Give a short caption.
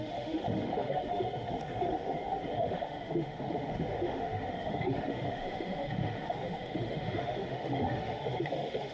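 Muffled underwater rushing and gurgling bubbles picked up through a GoPro's waterproof housing on a scuba dive.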